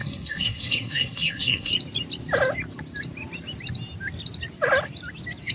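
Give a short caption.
Grey francolins chirping as they forage: many short high chirps, a few quick trills of repeated notes, and now and then a brief falling call.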